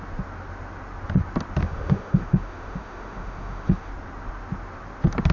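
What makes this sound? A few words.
mouse click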